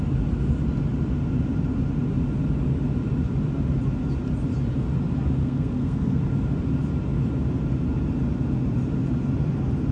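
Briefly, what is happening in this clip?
Steady cabin noise of a jet airliner in flight, heard from a window seat over the wing: a constant drone of engines and rushing air with a faint steady whine above it.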